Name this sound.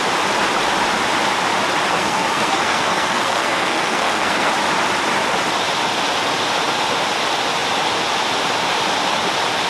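water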